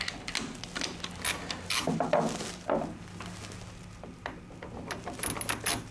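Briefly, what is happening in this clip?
Clear plastic model of a quick-jaw-change lathe chuck being worked by hand with a T-handle wrench: a string of irregular clicks, knocks and small rattles as the wrench is turned and a jaw is put back into the chuck.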